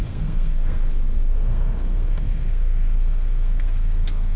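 Low, steady rumble inside a car's cabin as it drives slowly, with a few faint clicks.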